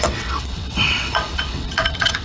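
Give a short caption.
A wrench clinking and tapping against metal engine fittings.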